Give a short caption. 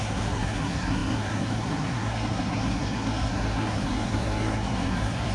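New Holland 3630 tractor's three-cylinder diesel engine running hard under a heavy pull, throwing black smoke.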